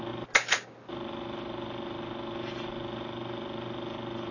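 A camera shutter clicks twice in quick succession about half a second in, the loudest sounds here. Around them runs a steady mechanical whir with a low hum, which drops out briefly at the clicks and then resumes.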